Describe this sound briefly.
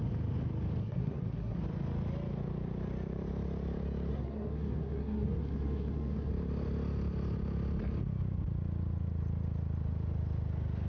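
Motorcycle engine running while being ridden along a road, loud and close.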